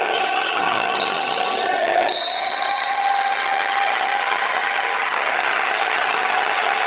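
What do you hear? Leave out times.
Basketball game in play: the ball bouncing on the court, with players' shouts and calls echoing around a sports hall.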